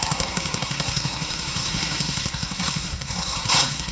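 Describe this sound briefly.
ATV engine running steadily, with scattered clicks and knocks over it.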